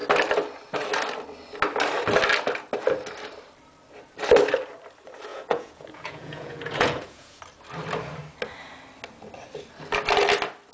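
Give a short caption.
Someone rummaging through things close to the microphone while searching for an item: irregular rustles, knocks and scrapes, starting and stopping at uneven intervals.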